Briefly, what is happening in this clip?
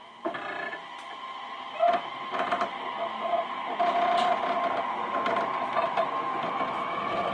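Inside a motor car of an equipment-renewed E231-series electric train pulling away from a station.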